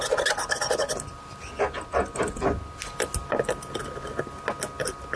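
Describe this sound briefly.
Screwdrivers clicking and scraping against the aluminium housing of a Makita UT2221 power mixer as its carbon-brush caps are worked loose: many small taps and clicks.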